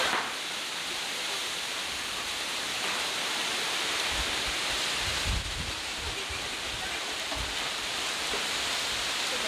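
Strong storm wind rushing through trees and leaves, a dense steady noise that starts suddenly. Gusts buffet the microphone around the middle.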